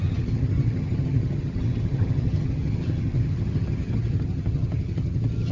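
An engine running steadily at constant speed, a low even drone with no change in pitch.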